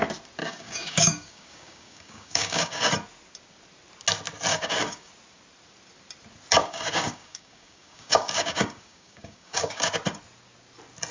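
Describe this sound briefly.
Chef's knife cutting green chiles on a wooden cutting board.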